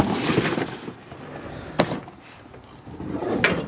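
A sliding screen door rolling along its track, followed by two sharp knocks: one about two seconds in and one near the end.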